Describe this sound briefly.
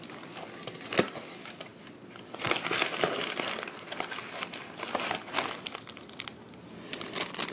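Tissue paper and plastic snack wrappers crinkling and rustling as they are handled while a snack box is unpacked.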